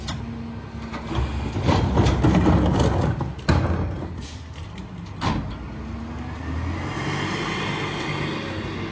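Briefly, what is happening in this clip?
Rear-load garbage truck with an EZ-Pack Goliath packer body on a Peterbilt 348 chassis, working: its diesel engine runs steadily.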